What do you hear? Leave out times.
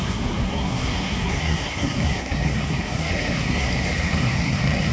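Tractor engines idling together, a steady low rumble.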